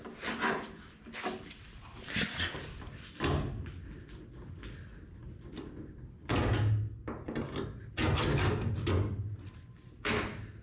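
Handling noise: a series of irregular knocks, thumps and rubbing, loudest about six and a half seconds in, where a thump trails into a short low rumble.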